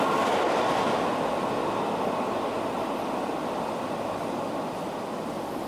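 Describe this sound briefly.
Chiyoda Line subway train running through the underground station.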